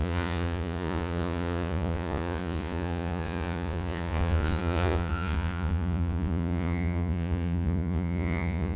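Roller coaster train running along its track: a steady loud rumble of wheels on rails. About five and a half seconds in, the high rushing hiss drops away, and a short high squeal repeats about every second and a half.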